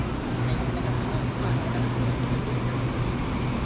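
Steady low hum of an electric commuter train standing at a station platform, over a constant noisy platform ambience.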